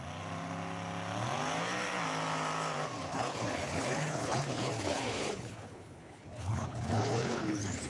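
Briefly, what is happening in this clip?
Stroked 6.0 Powerstroke turbo-diesel V8 in a Ford mud truck revving hard, its pitch climbing, holding and dropping over and over as the throttle is worked.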